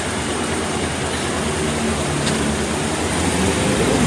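Steady city street traffic noise with a vehicle engine running low underneath, growing slightly louder near the end.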